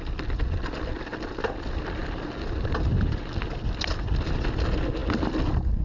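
Mountain bike descending a dirt trail at speed: wind buffeting the microphone over a steady tyre rumble, with the bike rattling and clicking sharply over bumps.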